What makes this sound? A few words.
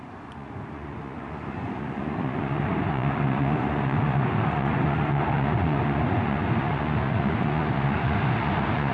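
jet airliner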